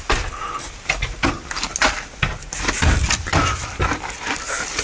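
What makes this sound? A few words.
footsteps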